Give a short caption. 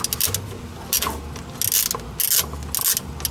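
Socket ratchet clicking in short runs.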